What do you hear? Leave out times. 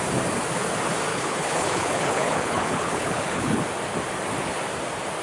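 Surf from waves breaking on a rocky shore.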